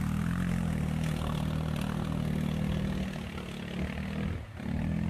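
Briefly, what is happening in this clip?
ATV engines revving up and down under load as quads push through deep mud.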